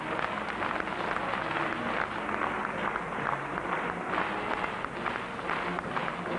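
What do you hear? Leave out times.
Theatre audience applauding, a dense patter of many hands clapping.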